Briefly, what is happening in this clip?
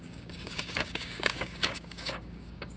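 Paper instruction leaflet being unfolded and handled.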